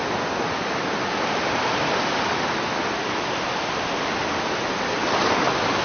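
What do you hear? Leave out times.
Sea surf washing over a rocky reef shelf: a steady rush of breaking water that swells a few times as waves come in.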